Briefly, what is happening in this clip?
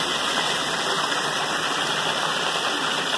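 Water rushing over rocks in a small cascade.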